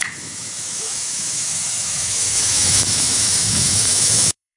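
A red car emergency road flare struck alight with a sharp click, then burning with a high hiss that grows steadily louder and cuts off abruptly. A brief ringing pitched tone follows near the end.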